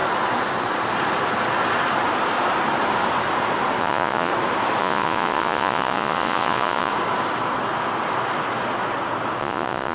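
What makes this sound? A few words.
traffic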